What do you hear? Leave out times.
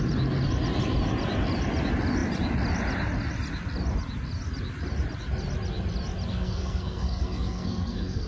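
Outdoor ambience: a steady low rumble with small birds chirping.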